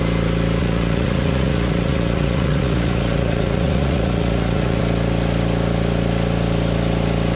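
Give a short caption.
Allis-Chalmers B-10 garden tractor engine running steadily at a constant speed.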